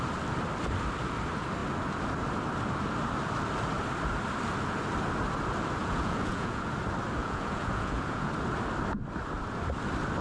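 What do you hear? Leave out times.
Steady rushing roar of whitewater rapids on a class IV creek running at about 1280 cfs.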